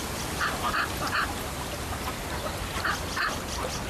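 Ducks quacking: three short quacks in quick succession about a second in, then two more a little past the middle, over a low steady background rumble.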